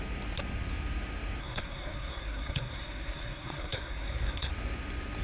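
Computer mouse button clicked six times, about a second apart, each click setting a point of a freeform path being drawn.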